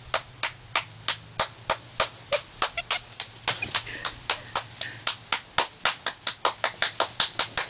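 A person clapping hands in a steady rhythm, about three to four claps a second, to call puppies over.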